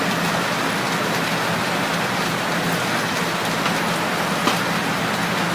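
Steady rain-like hiss with a faint low hum under it, and a single short click about four and a half seconds in.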